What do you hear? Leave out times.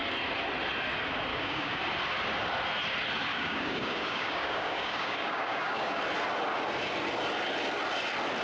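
F-35B Lightning's Pratt & Whitney F135 turbofan and shaft-driven lift fan running at hover power: loud, steady jet noise.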